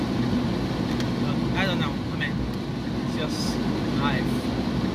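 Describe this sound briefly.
Car interior noise while driving: a steady engine and road hum.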